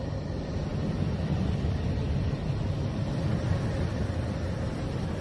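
The 'sound of Neptune' attributed to NASA: spacecraft data converted into audio, heard as a steady low rumble of noise with a faint steady hum above it, a little louder in the middle.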